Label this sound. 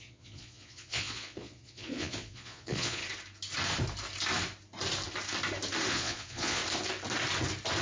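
plastic packaging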